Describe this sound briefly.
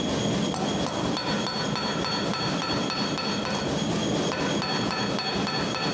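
Hand hammer striking a hot steel knife blank held in tongs on an anvil.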